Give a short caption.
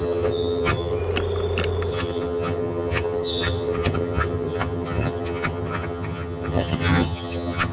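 Scattered small metal clicks and taps of a screwdriver working screws into a chainsaw's bar oil pump cover plate.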